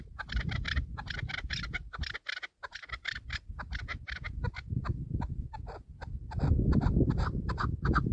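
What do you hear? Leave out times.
Caged chukar partridge calling.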